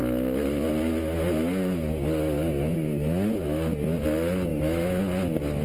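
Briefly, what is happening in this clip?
Kawasaki motocross bike's engine heard from on board, revving hard and backing off again and again, its pitch rising and falling as the rider accelerates out of corners and shuts off into them.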